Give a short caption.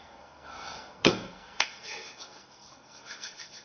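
Rubbing and rustling handling sounds.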